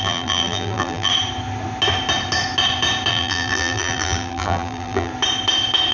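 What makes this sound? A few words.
hammer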